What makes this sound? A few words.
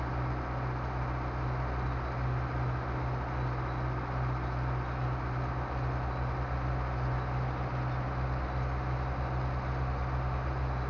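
tractor engine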